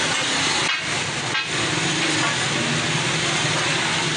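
Metal spatula clanking and scraping on a large flat tawa griddle over a steady hiss of frying, with street traffic noise behind.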